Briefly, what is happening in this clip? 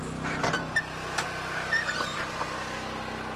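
A scatter of sharp knocks and clunks from handling gear in a bus's under-floor bay.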